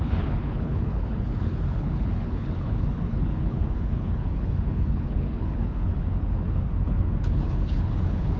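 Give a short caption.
City street traffic: a steady low engine hum underneath, with vehicles passing now and then.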